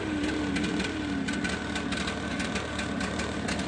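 Briggs & Stratton overhead-valve engine of a Case Ingersoll 4016 garden tractor running roughly just after starting, stumbling and uneven with irregular sharp ticks, choke off. It is the rough running of an engine whose air cleaner is soaked with oil pulled from the crankcase, typical of a bad breather or head gasket.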